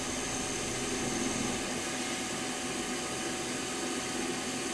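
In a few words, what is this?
milling machine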